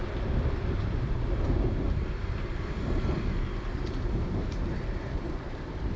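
Riding noise of a bicycle filmed on a GoPro: a steady low rumble of wind on the microphone and tyres rolling on asphalt, with a couple of short clicks near the end.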